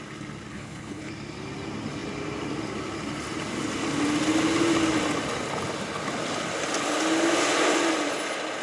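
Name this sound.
SUV engine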